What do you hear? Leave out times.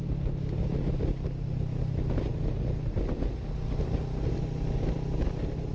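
Steady engine hum with road and wind noise from a vehicle driving along a highway.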